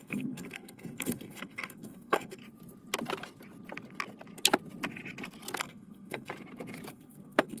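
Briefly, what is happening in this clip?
Computer parts being handled and fitted by hand: an irregular run of small clicks, taps and light rattles of hard plastic and metal pieces.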